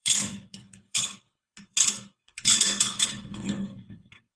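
Metal clicking and rattling as a Rock Island M1903 Springfield action, bolt in place, is handled and turned by hand on the barrel's threaded tenon, in about eight short, sharp clatters.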